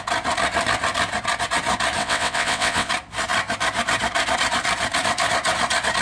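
A frozen lemon's peel being grated on a hand grater: fast, steady back-and-forth rasping strokes, about six or seven a second, with a short break just past halfway.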